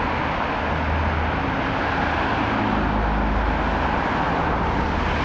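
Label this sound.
tram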